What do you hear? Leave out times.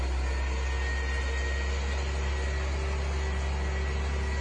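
Heavy dump truck's diesel engine running with a steady low drone as the truck drives through mud.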